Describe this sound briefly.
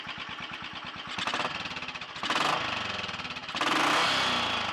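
Royal Enfield Bullet 500 single-cylinder four-stroke engine running with an even beat on its first warm-up after a top-end rebuild with ported head, high-compression piston and shortened barrel.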